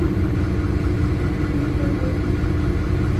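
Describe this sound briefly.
Passenger cabin of a LiAZ-5292.21 city bus under way: the engine and drivetrain run steadily with a constant hum over road rumble.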